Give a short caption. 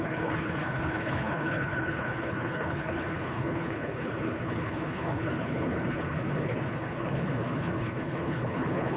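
Boeing 777-300ER's twin GE90 turbofan engines during touchdown and landing rollout.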